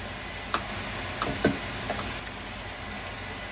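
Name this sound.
wooden spoon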